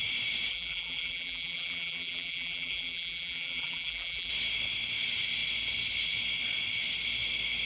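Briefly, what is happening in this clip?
A steady chorus of crickets and other night insects: several high-pitched trills overlap and carry on without a break, at an even loudness.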